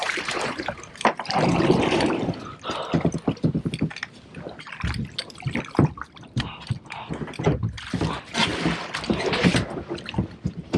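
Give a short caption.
Water splashing and sloshing in an uneven, irregular rhythm.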